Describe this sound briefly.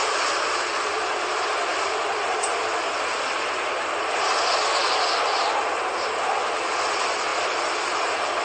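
Strong wind rushing steadily ahead of a hurricane's landfall, swelling and easing in slow gusts.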